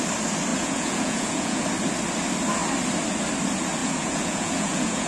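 Small waterfall pouring into a rocky plunge pool: a steady rushing of falling water.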